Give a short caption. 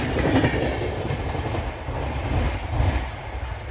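Diesel-hauled express passenger train passing at speed close to the track.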